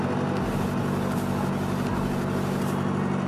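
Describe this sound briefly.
Diesel engine of a pick-and-carry mobile crane running steadily.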